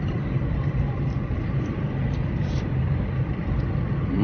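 A steady low machine hum with a thin high whine over it, with a few small clicks from someone mixing rice and curry with their fingers, and a brief voiced murmur near the end.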